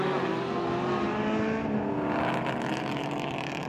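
Race car engines running at speed on the circuit. A steady engine note fades about two seconds in, and a rougher, raspier engine sound takes over.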